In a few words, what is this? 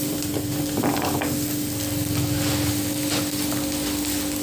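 boiling water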